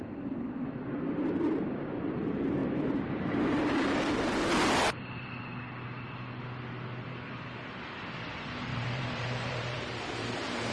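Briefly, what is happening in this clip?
Jet engines of military aircraft taking off, one after another. The noise swells as each jet rolls and climbs, with abrupt cuts between takeoffs; the later ones are a B-2 Spirit bomber and an F-15E Strike Eagle.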